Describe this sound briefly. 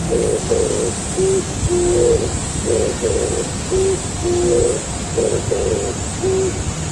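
Oriental turtle dove cooing.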